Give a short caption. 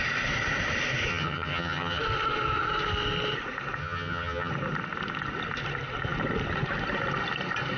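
Underwater scuba ambience from a diver's regulator: short hissing inhalations and rumbling bubbly exhalations over a steady watery hiss.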